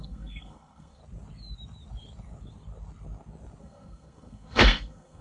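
A wooden front door being unlatched and opened: one loud sharp clack about four and a half seconds in, after a quiet stretch with a few faint high chirps.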